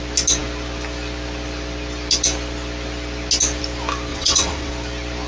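Computer mouse clicked four times over a few seconds, each time a quick pair of sharp clicks, over a faint steady hum.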